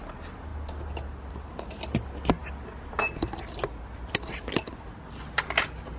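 Small metal hardware, steel corner brackets and fasteners, clinking and clicking irregularly as it is handled and sorted, over a low steady rumble.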